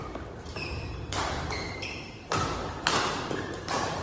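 Badminton play in a sports hall: a couple of sharp racket hits on the shuttlecock near the middle, with short, high squeaks of court shoes on the floor.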